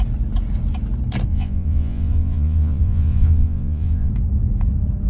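Car driving, heard from inside the cabin: a steady low rumble of engine and road noise, with a few faint clicks and a sharper tick about a second in.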